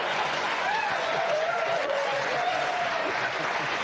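Studio audience applauding and laughing, a steady wash of clapping with a few voices rising above it.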